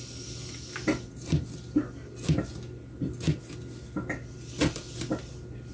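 Kitchen knife chopping green pepper strips into small cubes on a cutting board: sharp, irregular knocks, roughly two a second.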